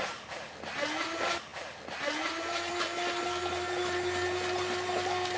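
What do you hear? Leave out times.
Hand-held immersion blender running in a stainless steel bowl, blending strawberries, balsamic vinegar and honey into a vinaigrette.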